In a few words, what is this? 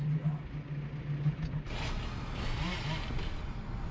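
tractor engine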